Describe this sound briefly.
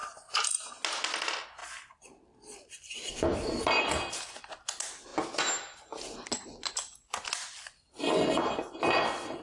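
Electric screwdriver with a T20 Torx bit spinning out screws in two short runs.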